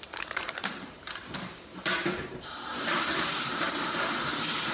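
Plastic food bag crinkling with a few clicks and knocks as it is handled. Then, about two and a half seconds in, a kitchen tap starts running with a steady hiss.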